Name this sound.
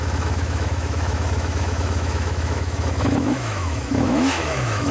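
motorcycle engine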